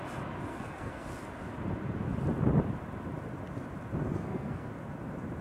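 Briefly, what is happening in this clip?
Airbus A320-211's CFM56 turbofan engines as the jet passes low overhead on final approach.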